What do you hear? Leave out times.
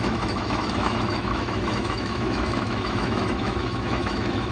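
Metal lathe running steadily, its spindle and gear train turning the chuck.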